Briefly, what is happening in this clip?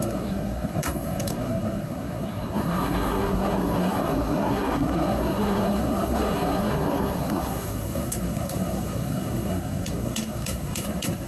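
Hand hammer striking hot 6mm mild steel bar on an anvil: sharp, irregular blows, often in quick runs of several, over a steady low hum.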